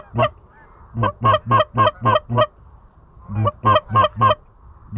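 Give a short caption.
Canada goose honking and clucking, loud and close: a few longer honks that bend in pitch.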